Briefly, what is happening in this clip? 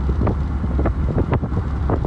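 Moving car: a steady low road and engine rumble with wind noise on the microphone, and many short knocks and ticks scattered through it.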